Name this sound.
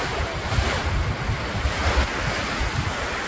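sea waves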